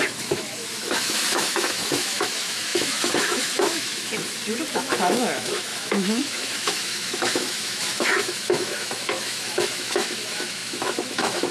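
Cooked fish and vegetables sizzling in a frying pan while a utensil stirs them, knocking and scraping against the pan many times.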